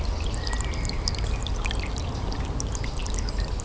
This is a completely abandoned pond. You can access it crossing brambles. It's a quiet place, in the back of the gardens. Sound of the rill, giving water to the pond, and children playing on a hot saturday evening.